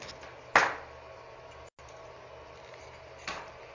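A single sharp knock or clack about a second in, followed by low steady room noise and a softer rustle near the end.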